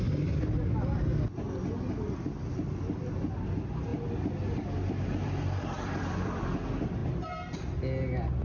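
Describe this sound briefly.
An engine running steadily with a low hum.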